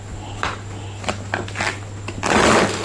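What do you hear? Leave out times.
Manual pull-cord mini food chopper at work.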